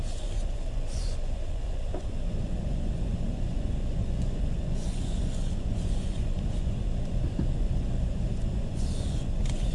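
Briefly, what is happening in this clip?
Kawasaki Ninja 650 parallel-twin engine running steadily in gear on the rear stand, driving the chain and rear wheel, with about eight short hisses of aerosol chain lube.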